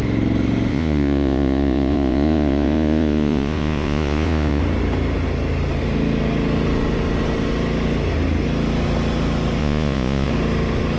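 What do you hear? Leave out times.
Adventure motorcycle engine running under way on gravel, its pitch rising and falling with the throttle.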